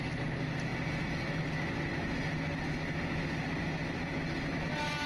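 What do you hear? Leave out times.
Diesel railcar running at speed, heard from inside the car: a steady engine drone and wheel rumble.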